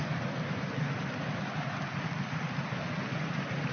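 Loud, steady stadium crowd noise from a football crowd reacting to a shot that goes close.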